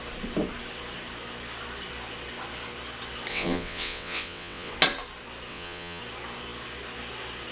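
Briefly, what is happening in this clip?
A utensil clinking and scraping against a stainless steel mixing bowl: scattered light clinks and taps.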